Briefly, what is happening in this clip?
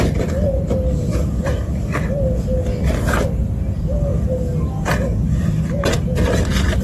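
Thin metal wire tongs clicking and scraping as small paper-and-foil mini bins are gripped, lifted and shaken out over a paper bag, with light paper crinkling.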